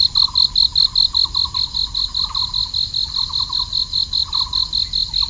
Xizhi District, New Taipei City - Natural environmental sounds
Birds, Insects, The frogs, Binaural recordings